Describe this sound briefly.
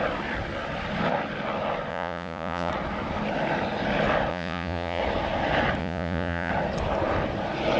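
AS350 Squirrel-type single-engine light helicopter flying past.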